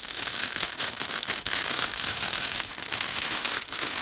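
Thin clear plastic bag crinkling and crackling steadily as it is pulled off a small metal drive enclosure by hand.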